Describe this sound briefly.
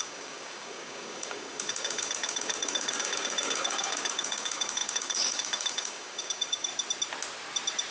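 Radio control transmitter beeping at each button press while throttle curve values are stepped.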